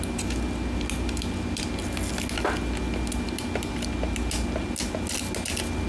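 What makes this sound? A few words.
nail tools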